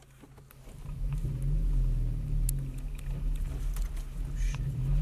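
Car driving on a gravel road, heard from a camera mounted on the front of the car: a loud, low rumble of engine and tyres that swells in about a second in and then holds steady.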